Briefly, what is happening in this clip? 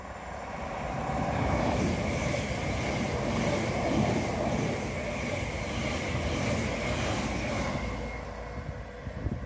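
Greater Anglia electric multiple unit running past along the platform.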